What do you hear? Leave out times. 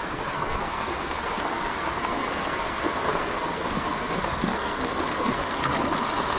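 Small river running.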